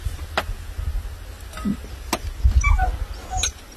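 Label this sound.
tongs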